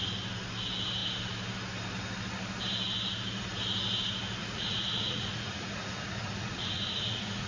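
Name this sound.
fire alarm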